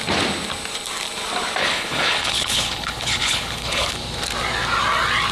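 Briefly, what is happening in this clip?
Wrapped plywood panels being handled.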